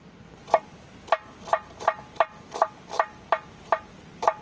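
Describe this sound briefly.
Kitchen knife chopping an onion on a small wooden block set on a steel tawa: sharp knocks, each with a brief ring.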